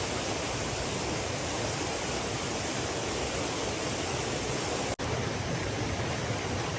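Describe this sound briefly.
A fast, shallow spring-fed stream rushing over stones.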